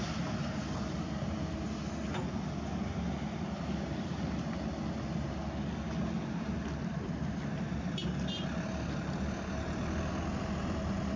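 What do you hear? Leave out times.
Diesel engines of a Kobelco SK200 excavator and an Isuzu Elf dump truck running steadily while the excavator loads soil into the truck bed. A few stretches of louder rushing noise come as bucketloads are dumped onto the heap.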